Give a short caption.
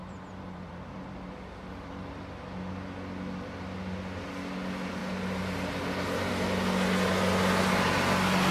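Two coupled Class 158 diesel multiple units pulling away under power, their underfloor diesel engines running with a steady low note over wheel and rail noise.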